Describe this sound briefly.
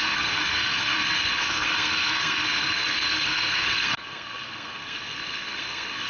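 Honda Click 125i scooter's single-cylinder engine and wind noise while riding, heard steadily through a helmet-mounted microphone.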